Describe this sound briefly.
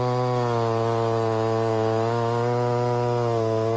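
Homelite XL-12 two-stroke chainsaw cutting through a log at full throttle.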